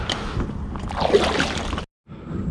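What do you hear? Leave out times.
Water sloshing and splashing against a kayak hull in irregular surges.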